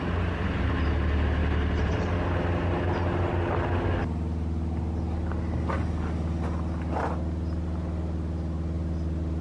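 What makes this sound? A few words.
engine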